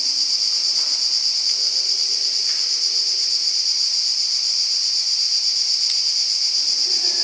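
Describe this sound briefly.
Steady, high-pitched chorus of insects in the canyon.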